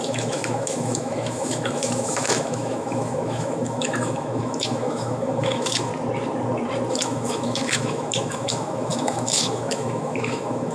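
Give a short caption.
Crisp lettuce salad being chewed.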